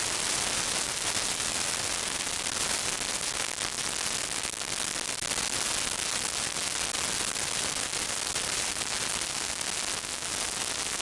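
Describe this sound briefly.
Loud, continuous crackling static from a faulty onboard camera's sound recording; no clear engine note comes through it.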